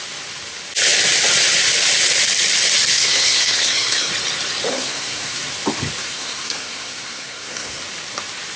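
Kitchen sink faucet turned on about a second in, cold water splashing over the drained lo mein noodles as a steady hiss that slowly eases off, with a faint sizzle of chicken browning in a hot pan underneath. A couple of light knocks near the middle.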